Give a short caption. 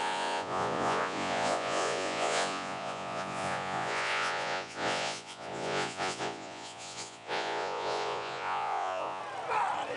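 Off-road buggy and truck engines revving hard, pitch rising and falling with the throttle, mixed with spectators shouting. The sound changes abruptly several times.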